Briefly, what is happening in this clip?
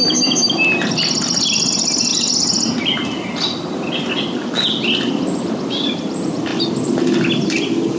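Songbirds singing and chirping in the trees.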